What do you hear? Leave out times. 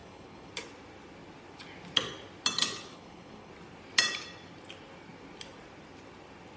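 Metal spoon and fork clinking against glass bowls and a plate while eating.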